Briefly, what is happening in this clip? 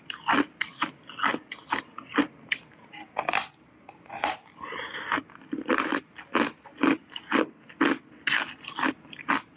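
A person biting into and chewing hard clear ice, a rapid, irregular run of sharp cracks and crunches that keeps going throughout.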